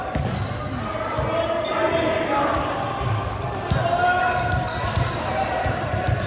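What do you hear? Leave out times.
Many voices of players and spectators echoing in a large gym, with a ball bouncing on the hardwood floor now and then.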